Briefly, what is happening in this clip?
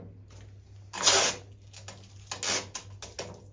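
Flower stems and foliage rustling in several short bursts as stems are worked into a large hand-tied bouquet of irises and alstroemeria.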